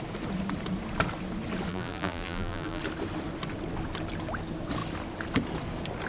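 Small waves lapping against a fishing boat's hull with light wind, over a steady low hum, with scattered faint ticks and small splashes.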